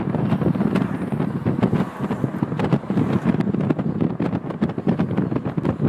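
Wind buffeting the microphone of a camera filming from a moving vehicle, with uneven crackles, over steady road and traffic noise.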